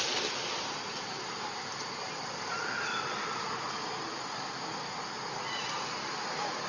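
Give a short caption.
A steady, high-pitched chorus of forest insects.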